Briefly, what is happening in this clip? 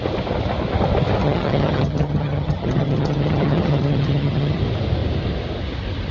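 Wind rushing over a phone's microphone on an open rooftop, a loud steady rumble.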